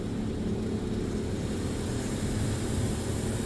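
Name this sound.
car wash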